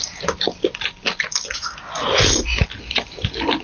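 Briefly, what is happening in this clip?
Close-miked wet eating sounds of creamy shrimp alfredo pasta: noodles being slurped and chewed, with many irregular sticky mouth clicks and smacks.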